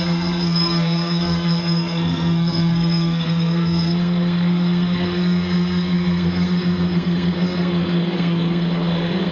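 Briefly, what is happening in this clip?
Quadcopter's four Tiger Motor AT2216 1250kv brushless motors spinning 10x4.7 slowfly props, heard from the onboard camera as a loud, steady hum.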